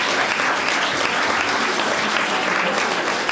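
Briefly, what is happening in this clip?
Audience applauding: dense, even clapping that holds at a steady level.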